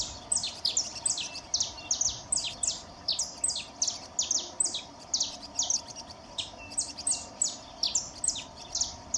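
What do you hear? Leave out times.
Saffron finches calling.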